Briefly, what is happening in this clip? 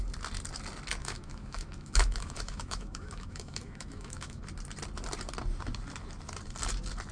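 Foil trading-card pack wrappers being torn open and crinkled by hand, in irregular bursts of rustling, with a few louder tears.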